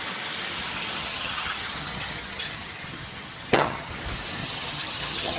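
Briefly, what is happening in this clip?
Lamb, tomatoes and potato wedges sizzling steadily in oil and white wine in an aluminium frying pan over a gas flame.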